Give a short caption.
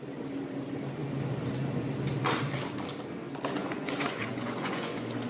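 Plastic wrapping around a bone-in beef rib crinkling and rustling as it is handled.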